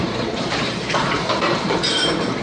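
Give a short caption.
Small plastic Lego pieces being handled and fitted together: a few light clicks and taps.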